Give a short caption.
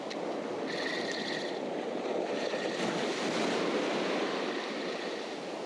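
Ocean surf: small waves breaking and washing up the sand in a steady, swelling rush.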